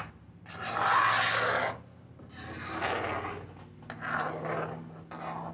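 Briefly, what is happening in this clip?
A long-handled spoon scraping through thick beetroot and jaggery paste against the bottom of an iron kadai, in a series of uneven stirring strokes. The paste is reducing on high flame.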